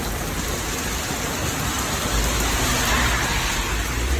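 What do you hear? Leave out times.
Heavy rain pouring steadily onto a street and tree leaves.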